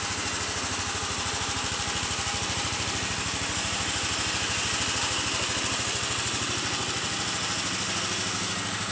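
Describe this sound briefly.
Honda Swing 125 scooter's single-cylinder four-stroke engine idling steadily.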